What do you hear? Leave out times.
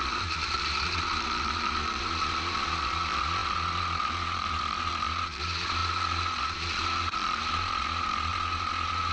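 Onboard sound of a Formula Vee racing car's air-cooled Volkswagen flat-four engine running hard at racing speed.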